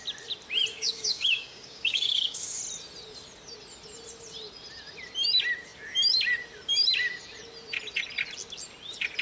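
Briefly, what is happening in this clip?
Several songbirds singing and chirping together.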